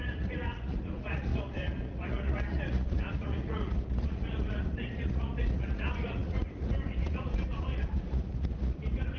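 Continuous talking, a commentator's voice calling the play, over a steady low rumble.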